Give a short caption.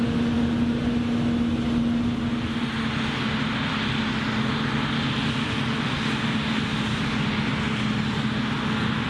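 Forage harvester and tractor engines running steadily under load, with the dense hiss of chopped maize being thrown through the harvester's spout into the trailer.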